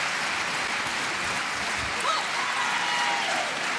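Arena crowd applauding after a table tennis point: a steady wash of clapping and crowd noise, with a faint voice calling out in the second half.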